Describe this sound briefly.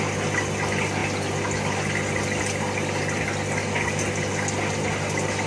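Aquarium water pump running steadily: a constant low hum under the even rush of moving water.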